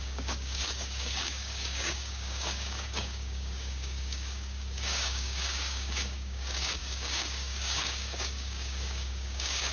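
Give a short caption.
A hand sickle cutting through dry, ripe rice stalks at their base.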